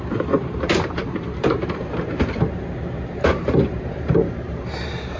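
Scattered knocks and clicks as a bundle of wires and a plastic panel are handled against wooden cabinetry, about six in all, the loudest about three seconds in; a brief soft hiss follows near the end.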